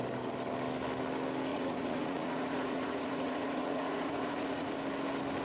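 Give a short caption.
Robinson R44 helicopter running on the pad with its rotor turning.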